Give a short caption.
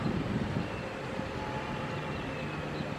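Cement mixer truck's diesel engine running low and steady as the truck backs slowly.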